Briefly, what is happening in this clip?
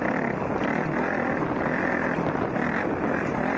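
Dirt bike engine running under changing throttle, its pitch rising and falling as the bike rides along a dirt single-track.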